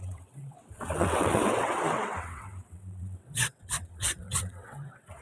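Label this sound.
sea waves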